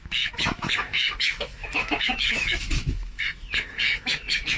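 Domestic ducks quacking in a rapid run of short calls, several a second.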